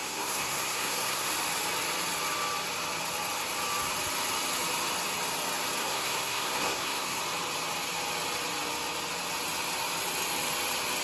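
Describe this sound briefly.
Band sawmill blade cutting lengthwise through a large teak log, a steady sawing noise of the blade in the wood and the mill running.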